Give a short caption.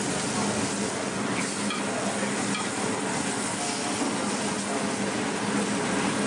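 Block of beef searing in fat in a stainless sauté pan, sizzling steadily, with light scrapes of a basting spoon against the pan.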